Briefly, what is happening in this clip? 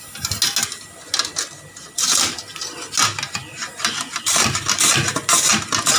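A raw potato is sliced on the slicing blade of a stainless-steel box grater, with repeated rasping strokes against the metal.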